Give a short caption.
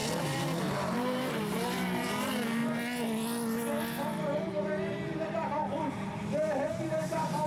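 Several autocross touring cars' engines revving up and down on a dirt track, the notes of more than one car rising and falling over one another.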